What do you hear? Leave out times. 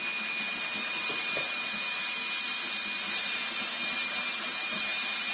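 Ridgid cordless drill running steadily under load, boring a hole through an ATV's plastic body panel, with a steady high whine over the motor noise.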